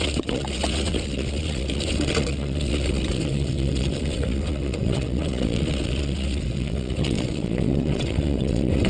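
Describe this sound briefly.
Mountain bike running fast down a rough dirt trail: tyres crunching over dirt and rocks, with frequent knocks and rattles from the bike frame and parts. Heavy wind buffeting on the chest-mounted camera's microphone runs throughout.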